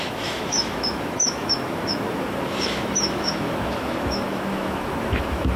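Common kingfishers calling: a series of short, sharp, high-pitched notes, about a dozen, irregularly spaced, over a steady background hiss. A few low thumps near the end.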